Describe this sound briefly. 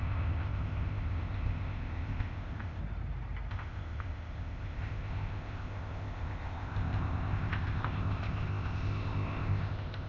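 Indian Railways WDP-4D diesel-electric locomotive's EMD 16-cylinder two-stroke engine running as it approaches slowly at the head of a passenger train: a steady low drone that shifts pitch a couple of times.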